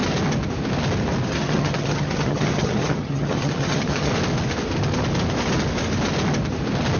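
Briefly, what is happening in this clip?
Massed Holy Week drumming (tamborrada): hundreds of drums beaten together at close range. A dense, continuous din of drumbeats with no single beat standing out.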